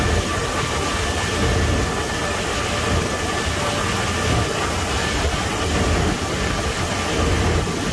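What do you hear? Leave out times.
Automatic car wash machinery running: a steady, loud roar with a faint constant whine on top, heard from inside the vehicle in the wash bay.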